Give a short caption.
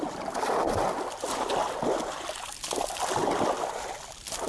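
Red deer pawing and stamping in a shallow muddy forest pool, splashing water in repeated irregular sloshing bursts.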